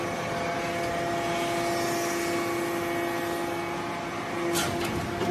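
Hydraulic power unit of a metal-chip briquetting press running: its electric motor and pump give a steady hum of several fixed tones. A single short knock sounds about four and a half seconds in.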